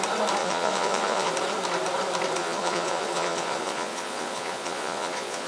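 Sewing machine driven by a Unitemotor MY6812A 12 V DC motor running slowly at the low end of its speed range: a faint motor hum sinking in pitch under light, even mechanical ticks a few times a second. The whole sound fades gradually.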